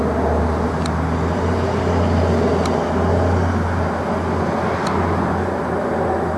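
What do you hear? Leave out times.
Steady droning of a distant airplane's engines.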